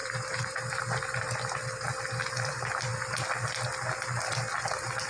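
A pot of shrimp and leafy-vegetable soup at a rolling boil: continuous bubbling with many irregular small pops.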